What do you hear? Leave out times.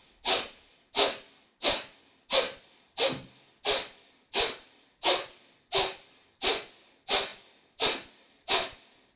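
Kapalabhati breathing.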